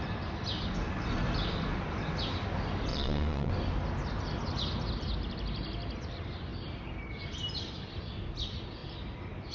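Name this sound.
bird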